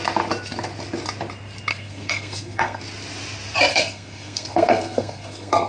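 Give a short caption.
Pieces of jaggery dropping into a metal pan and a spoon clinking and scraping against the pan and a plastic bowl: scattered knocks and clicks.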